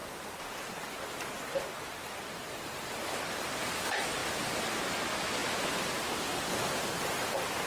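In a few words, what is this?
ocean waves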